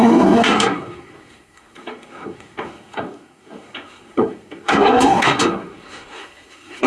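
Bandsaw motor humming steadily, switched off just under half a second in and running down, after the saw has failed to cut the brush disc. Then scattered clicks and knocks of the saw's blade guide being adjusted, a brief clatter about four and a half seconds in, and one sharp bang near the end.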